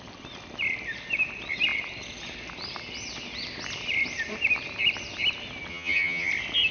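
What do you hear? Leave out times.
Thin stream of water from a small plastic tube splashing and trickling into a shallow puddle.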